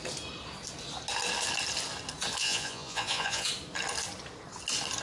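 Metal spoon stirring and scraping through crushed ice in a glass bowl of chè Thái, with a string of short clinks and scrapes, along with close eating sounds.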